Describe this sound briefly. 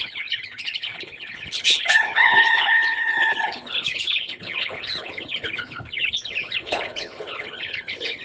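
A flock of budgerigars chattering nonstop, a dense stream of high chirps and warbles.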